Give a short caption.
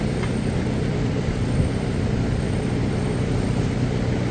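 A steady low machine hum.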